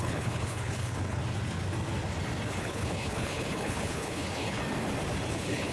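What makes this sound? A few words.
freight train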